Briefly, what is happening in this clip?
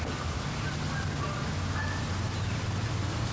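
Distant waterfowl calling, a faint steady chatter of honks over a low hum.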